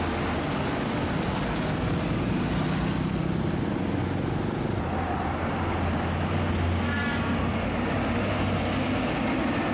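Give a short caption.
Heavy diesel trucks towing drawbar trailers, engines running as they pull past at low speed, over steady road-traffic noise.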